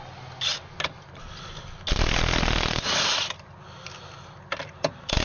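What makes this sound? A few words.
power tool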